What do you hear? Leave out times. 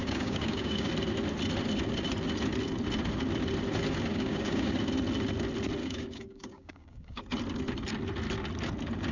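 Motor vehicle on the move: a few scattered knocks and rattles.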